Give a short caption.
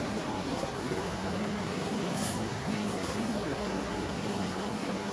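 A steady mechanical hum: one constant low tone under an even rushing noise, with a few faint clicks scattered through it.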